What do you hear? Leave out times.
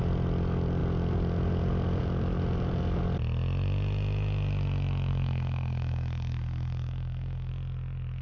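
Polaris Hammerhead GTS 150 go-kart's 150cc single-cylinder four-stroke engine running at a steady speed under load, towing a rider through snow.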